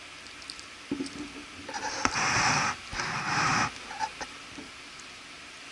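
Teething Yorkshire terrier puppy gnawing and scuffling with a chew bone on a leather sofa: a few clicks, then two scraping, rustling spells of about a second each near the middle.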